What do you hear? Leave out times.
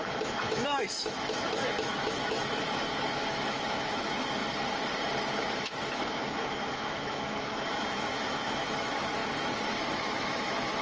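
LAV III armoured vehicle's diesel engine running at a steady drone, heard from inside the hull. Sharp cracks cut through it.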